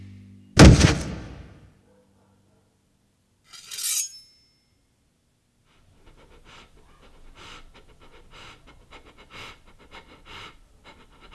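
A loud crash about half a second in that rings out and dies away within a second, then a brief high-pitched clink a few seconds later. From about halfway on, a person's quick, shallow panting breaths.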